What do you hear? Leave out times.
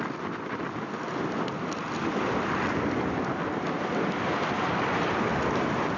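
Wind-driven brush fire burning through dry brush: a dense, steady crackling and rushing of flames.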